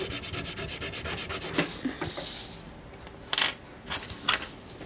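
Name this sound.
drawing on paper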